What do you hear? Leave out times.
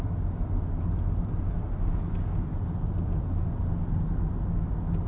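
Taxi driving along an open highway, heard from inside the car's cabin: a steady low rumble of engine and tyre noise.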